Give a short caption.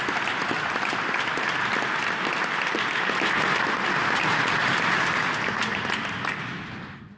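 Audience applauding.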